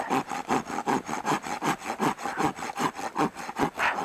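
The saw-back teeth of a Vovkulaka machete cutting a dry branch in quick, even back-and-forth strokes, about five a second, over a steady ringing note. The sawing stops just before the end.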